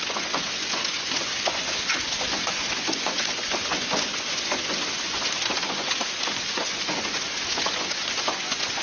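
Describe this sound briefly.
Heavy rain pouring onto wet stone paving: a dense, steady hiss filled with many sharp ticks of drops striking.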